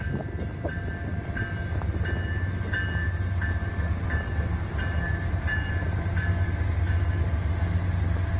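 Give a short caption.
Freight train with diesel locomotives passing close by: a deep, steady engine rumble that swells as the locomotives go past.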